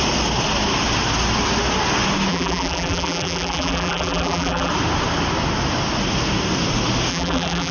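Steady outdoor noise of wind and wet, sleety weather on a phone microphone: an even hiss over a low, unsteady rumble, with two faint ticks near the end.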